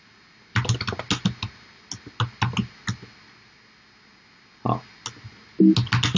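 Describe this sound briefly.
Computer keyboard being typed on in several short bursts of rapid keystrokes.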